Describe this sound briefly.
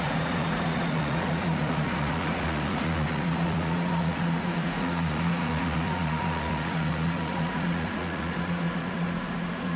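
Chiltern Railways Class 165 diesel multiple unit pulling away under power, its diesel engines giving a steady drone.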